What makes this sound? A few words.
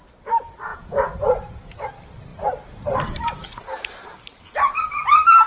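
dog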